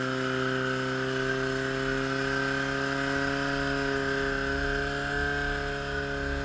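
Portable fire pump's engine running steadily at high revs, its pitch creeping up slightly, while the pump draws water from the tank through the suction hose.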